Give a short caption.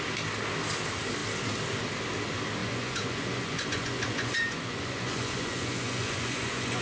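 Vegetables sizzling as they fry in a large pot, with a wooden spoon stirring and scattered clinks and knocks against the pot and a bowl. A steady low hum runs underneath.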